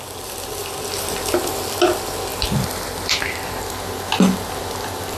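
Chopped onion sizzling steadily in hot oil in a frying pan as it fries toward light brown. A wooden spatula stirs it and knocks and scrapes against the pan a few times, loudest about one and a half seconds in and again about four seconds in.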